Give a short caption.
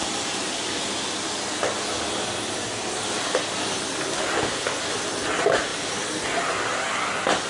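Vacuum cleaner running with a steady hum. Several short knocks sound over it.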